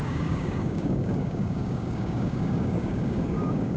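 Motorbike riding over a dirt track: a steady low rumble of engine and wind buffeting the microphone.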